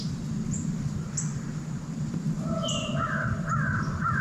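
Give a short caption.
A quiet outdoor background with a low steady hum.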